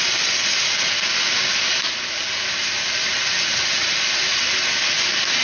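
Chicken and seasonings sizzling steadily in a frying pan on the stove, with a single sharp click about one and a half seconds in.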